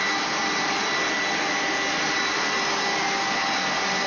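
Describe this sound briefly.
Hoover SteamVac Widepath carpet cleaner running steadily, its motor giving a constant loud rush of air with a steady whine.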